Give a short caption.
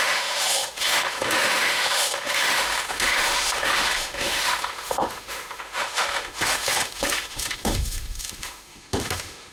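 Roasted peanuts rattle and patter as they are poured from a bamboo tray into a wooden mortar.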